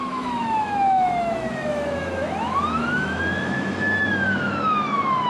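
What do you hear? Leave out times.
Fire apparatus siren wailing, about six cycles that each rise quickly, hold briefly and fall slowly, under a low diesel engine rumble.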